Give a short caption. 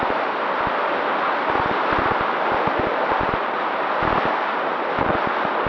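Heavy wind buffeting on the microphone of a camera riding on a Freewing 737-800 RC model jet as it flies its approach in strong wind. The noise is a rough, crackling rush with several gusty surges, over a faint steady tone from the jet's electric ducted fans.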